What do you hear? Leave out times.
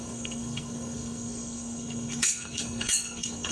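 Sharp metal clicks and taps in two clusters as a steel combination square and scribe are set against a steel pipe collar to mark out bolt holes. The pipe rings briefly after the louder taps.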